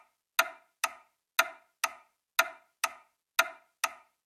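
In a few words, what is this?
clock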